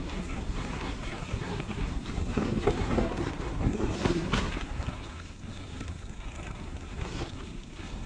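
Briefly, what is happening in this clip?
Mountain bike rolling along a dirt singletrack: tyre noise on the dirt with the bike's clicks and rattles over bumps, over a steady low rumble of wind on the camera microphone.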